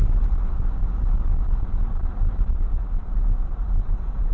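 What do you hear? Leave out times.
Car driving, heard from inside the cabin: a steady, loud low rumble of road and engine noise.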